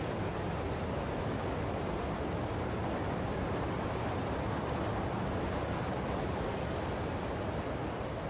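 Steady outdoor ambience of rushing air noise, with scattered short, faint, high chirps; it begins to fade out near the end.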